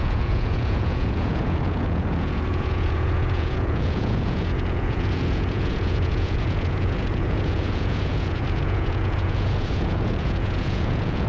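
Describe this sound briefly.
Racing go-kart engine running hard, its note rising and falling as the throttle opens and lifts through the corners, with heavy wind noise on the microphone.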